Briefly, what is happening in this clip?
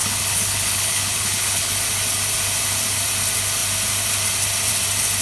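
Steady air hiss from an OCA laminating machine's vacuum suction, drawing air through the holes of its plate, over a low machine hum.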